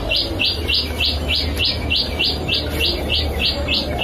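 A small bird chirping rapidly and evenly, about three short, high chirps a second.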